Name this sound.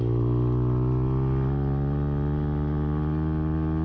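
motorcycle engine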